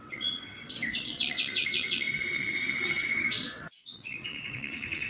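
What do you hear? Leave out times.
Small birds chirping and singing, many short repeated calls and trills overlapping, over a faint background noise.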